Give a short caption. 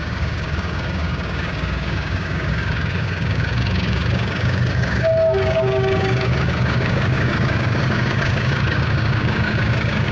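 Diesel locomotive approaching with its engine running, growing louder.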